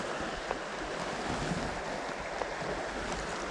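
River water flowing: a steady, even rush, with a couple of faint clicks.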